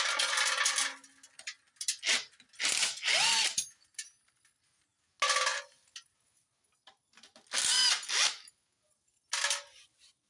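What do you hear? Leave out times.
A power driver with a socket spins off the exhaust mounting bolts in about a dozen short bursts, some with a rising whine as the motor spins up.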